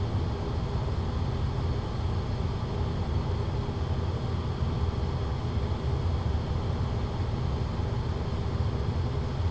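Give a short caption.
ATR 42-600's Pratt & Whitney PW127M turboprop engines and six-blade propellers, heard from inside the cabin, running steadily at low power while the aircraft holds still on the runway. A deep, unchanging drone with a faint steady high whine, and no spool-up.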